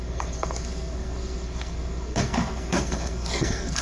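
Handling noise as plastic food containers and small items are moved about in a cardboard box: two light clicks under a second in, then brief knocks and rustles around two and three seconds in. A steady low hum runs underneath.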